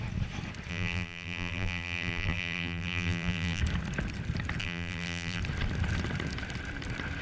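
Fatbike rolling over snow, heard from its handlebars: a steady low rumble with many small clicks and rattles, and one sharp knock about two and a half seconds in.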